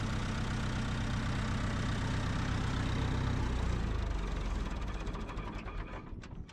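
Massey Ferguson 165 tractor engine idling, then shut off about three seconds in: its note drops and it runs down to a stop over the next couple of seconds, with a few ticks as it dies.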